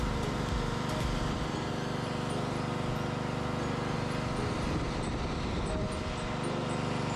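Gas pressure washer with a Honda GCV190 single-cylinder engine running steadily, its high-pressure spray hissing against the concrete.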